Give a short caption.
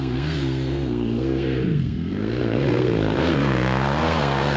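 Dirt bike engines running and revving.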